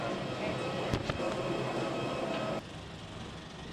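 Airliner cabin noise, a loud steady hum, with a couple of sharp knocks about a second in. About three seconds in it drops suddenly to quieter jet-bridge ambience.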